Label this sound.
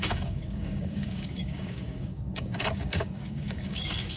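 car starter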